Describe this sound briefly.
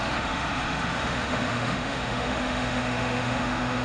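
Perkins A4.248 four-cylinder diesel of a Massey-Ferguson 50EX loader tractor running steadily as the tractor drives.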